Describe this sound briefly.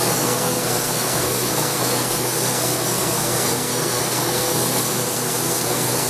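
Sandblasting glass in a blast cabinet: a steady hiss of abrasive from a hand-held nozzle striking a glass panel, frosting the glass around a splattered liquid resist.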